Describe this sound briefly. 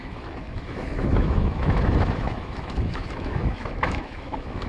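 Mountain bike riding fast down a dirt trail: wind buffeting the microphone and tyres rumbling over the dirt, with scattered clicks and rattles from the bike.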